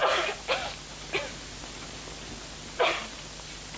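A girl coughing in short bursts: three coughs close together in the first second and a half, then one more about three seconds in. The coughing is that of a girl who is seriously ill.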